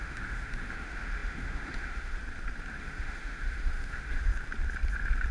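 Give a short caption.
Skis hissing and scraping steadily over packed snow on a downhill run, with wind buffeting the microphone in a low, gusty rumble.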